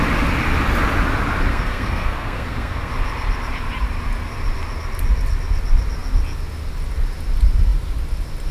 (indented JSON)
{
  "title": "員山鄉中華村, Yilan County - Small village",
  "date": "2014-07-25 13:50:00",
  "description": "In a small temple square, Traffic Sound\nSony PCM D50+ Soundman OKM II",
  "latitude": "24.71",
  "longitude": "121.67",
  "altitude": "66",
  "timezone": "Asia/Taipei"
}